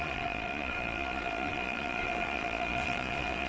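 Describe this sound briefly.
Dutch NS electric passenger trains in a station.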